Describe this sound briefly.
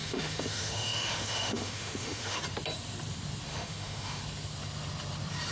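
Water spraying from a garden-hose nozzle onto a plastic toy truck: a steady hiss with scattered sharp taps of water on the plastic.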